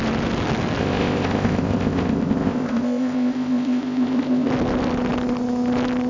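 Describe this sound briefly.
DJI F550 hexacopter's six electric motors and propellers humming steadily in flight, heard from a camera mounted on the drone, the pitch drifting slightly as the motor speeds change. A rushing noise swells over the hum a couple of times.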